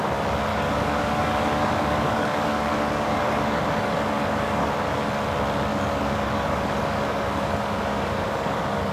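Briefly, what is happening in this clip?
Powered paraglider (paramotor) engine and propeller running steadily in flight, a droning note with several overtones.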